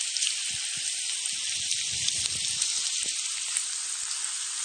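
Masala-coated okra pieces deep-frying in hot oil in a kadai: a steady sizzle with fine crackles. It cuts off suddenly near the end.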